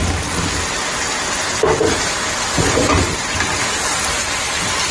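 Chicken pieces sizzling steadily as they fry in a wok, while tomato wedges are tipped in and stirred with a wooden spatula. A sharp knock about two seconds in, the loudest sound, and a short clatter about a second later mark the tomatoes going in and the pan being stirred.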